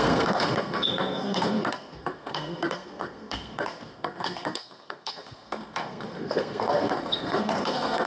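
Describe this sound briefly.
Table tennis balls clicking off bats and tables, many hits in quick, irregular succession from several players rallying at once, with a few short high squeaks in between.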